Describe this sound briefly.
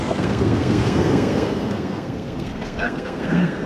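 Ocean surf washing and foaming close by, with wind buffeting the microphone.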